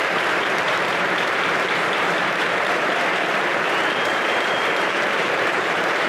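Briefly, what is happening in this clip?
A large audience applauding: many people clapping at once in a dense, steady roar of claps that holds at an even level.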